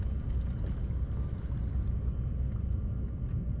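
Steady low outdoor rumble on open water, with faint scattered light ticks.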